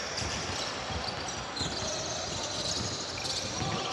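A basketball game in play: the ball bouncing on the court, with short high-pitched squeaks over it.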